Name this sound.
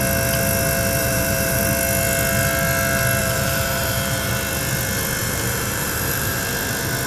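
pump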